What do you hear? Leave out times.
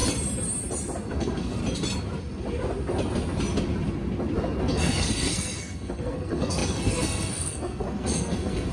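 Freight train cars rolling past: a steady, loud rumble of wheels on the rails.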